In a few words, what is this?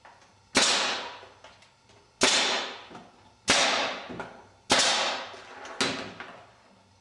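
staple gun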